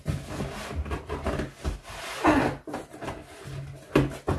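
Plastic wrapping, foam packing and a cardboard box rustling and scraping in irregular bursts as a heavy slow cooker is worked out of its packaging. The rustling is loudest about halfway through, and there is a sharp knock a little before the end.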